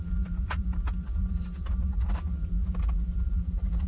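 Screwdriver clicking and tapping against the screws and bottom panel of a Dell Inspiron 15 7537 laptop as the panel screws are backed out, with one sharper click under a second in and a few lighter ones after, over a steady low hum.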